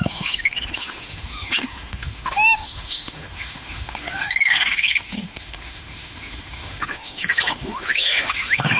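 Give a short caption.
Monkeys giving many short, arched squeaky calls, scattered irregularly, with brief rustling and clicks between them.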